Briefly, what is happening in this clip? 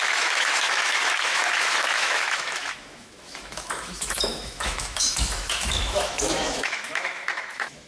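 Table tennis ball clicking back and forth off bats and table in a long rally, with the players' feet thudding on the floor.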